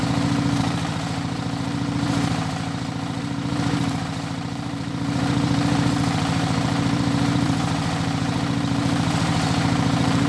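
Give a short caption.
Stick welding on a steel plate: the electric arc crackles steadily, stopping briefly a few times, over a loud, steady engine hum.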